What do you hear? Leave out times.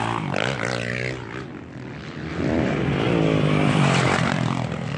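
MX1-class motocross bike engines revving around the dirt track, the pitch climbing and falling again and again, with more than one engine overlapping at times.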